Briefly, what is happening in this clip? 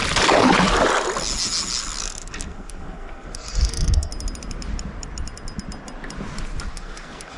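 Shimano Stella 2500S spinning reel being cranked.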